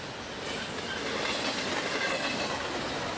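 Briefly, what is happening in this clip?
CSX diesel-hauled double-stack container freight train.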